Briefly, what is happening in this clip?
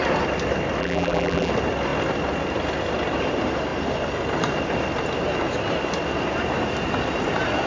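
Old four-wheeled railway goods wagons rolling slowly along the track, a steady running noise of wheels on rail with a few sharp, irregular clicks.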